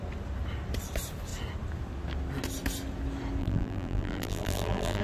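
Gloved hands working on steel parallel bars during dips: a few sharp clicks, the loudest about a second in, over a low rumble. A steady low hum comes in about halfway through.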